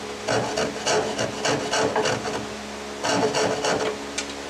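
Hand file scraping back and forth in a slot cut in a painted wooden panel: a quick run of strokes, a short pause, then a few more. The file is taking off a small splinter at the edge of the slot.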